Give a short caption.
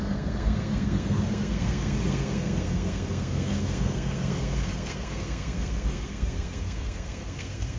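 Floodwater swirling and draining into a clogged street drain, with wind noise on the microphone.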